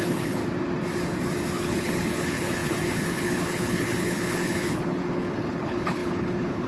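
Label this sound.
truck engine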